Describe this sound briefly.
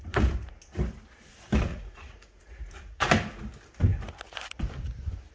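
About a dozen irregular thuds and knocks of a person clambering up into an attic, some heavy and some light.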